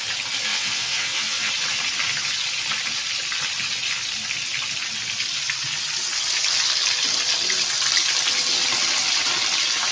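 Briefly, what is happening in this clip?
Tempeh frying in hot oil in a wok.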